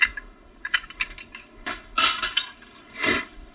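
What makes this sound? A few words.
medals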